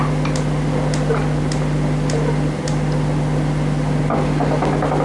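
Wooden spoon lightly ticking against the inside of an enamel pot as butter is stirred in it, about two faint clicks a second over a steady low hum, with a few louder knocks near the end.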